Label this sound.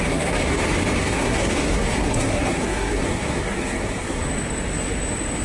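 train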